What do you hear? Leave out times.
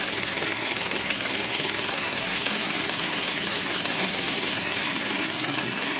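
Portable bandsaw mill (MechMaxx SM-26) running its engine hard while the band blade saws through a walnut log: a steady engine drone under a dense hiss of cutting.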